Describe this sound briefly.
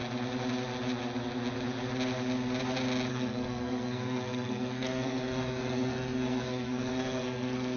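Micro hexacopter's six small Turnigy 1811 brushless outrunner motors and propellers buzzing steadily in flight, heard up close from the camera mounted on the frame.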